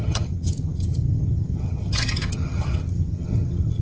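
Light metallic clicks and clinks of a steel engine timing chain being handled and worked over a cam sprocket, a few scattered clicks with a small cluster about two seconds in, over a steady low hum.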